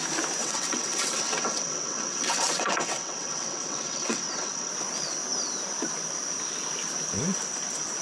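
Steady high-pitched drone of insects, with a sharp double knock about two and a half seconds in and a few lighter clicks.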